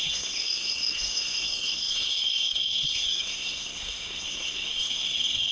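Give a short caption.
Night chorus of singing insects.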